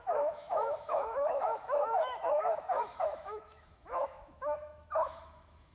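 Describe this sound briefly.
Pack of beagles baying.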